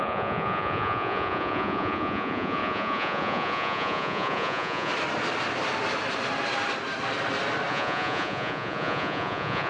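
Boeing 777 twin-jet airliner's engines at takeoff thrust as it climbs out overhead: a loud, steady roar with a high whine that slowly falls in pitch as the plane passes over, turning to a crackling rumble in the second half.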